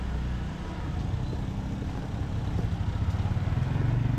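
Heavy rain hissing, with a motorcycle engine running close by, its hum growing louder about three seconds in.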